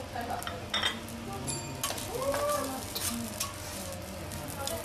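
Metal spatula and fork scraping and clicking on a steel teppan griddle while fried rice sizzles; several sharp metal-on-metal clicks.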